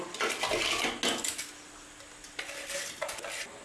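A metal bowl clinks and scrapes against the rim of a metal pot as washed rice is tipped into boiling water. The clatter comes in two spells, one in the first second or so and another about three seconds in.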